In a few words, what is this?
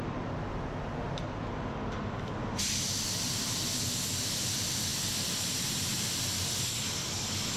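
compressed air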